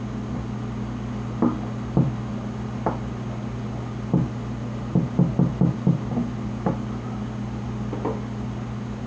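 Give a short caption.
Metal spoon knocking and scraping against a metal can while scooping out its contents: scattered sharp clinks.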